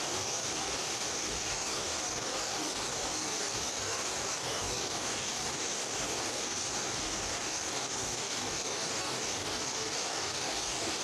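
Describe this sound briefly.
Steady rush of sea water churned along the hull and into the wake of a cruise ship under way, an even hiss that does not change.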